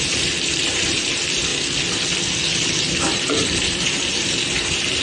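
Steady sizzling hiss of marinated chicken pieces cooking directly over a gas burner flame on a wire grill stand. Two faint light clicks come about three seconds in.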